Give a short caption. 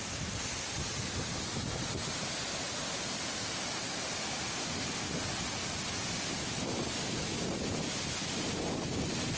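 A waterfall in heavy flow after typhoon rains, falling into a rocky pool: a steady, even rush of water.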